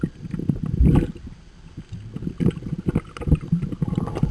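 Water splashing and sloshing in irregular bursts, with the loudest surge about a second in.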